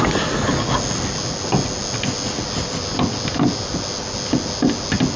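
Soldering iron tip and tweezers tapping on a surface-mount chip's pins and a T-con circuit board during hand soldering: about ten small, irregular clicks over a faint steady hiss.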